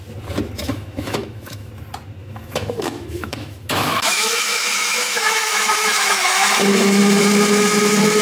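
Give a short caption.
Countertop blender puréeing sugared strawberries with no added water. After a few clicks of handling.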